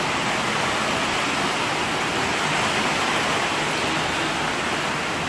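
Steady light rain falling on a greenhouse roof, an even hiss with no breaks.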